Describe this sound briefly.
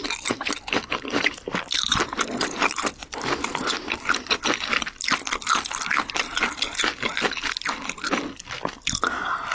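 Close-miked chewing and biting of cooked abalone: a dense, irregular run of small wet crunches and clicks from the mouth.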